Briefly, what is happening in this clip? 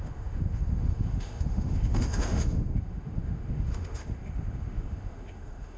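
Wind rumbling over the microphone of a bicycle-mounted camera while riding along a road.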